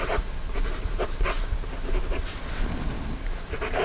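Hongdian N7 fountain pen's fine steel nib scratching across Clairefontaine paper in short, irregular strokes as words are written in cursive. The nib is smooth with just a hint of feedback.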